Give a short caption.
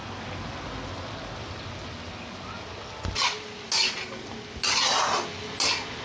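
Metal spatula scraping and clanking against a metal kadhai as sliced pointed gourd and potato are stir-fried in hot oil, over a low sizzle.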